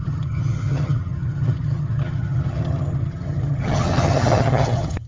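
Arrma Kraton EXB 1/8-scale RC truck running on 8S at half power over loose gravel: a steady low rumble, then a loud rush of tyres and gravel for about a second and a half near the end that cuts off suddenly.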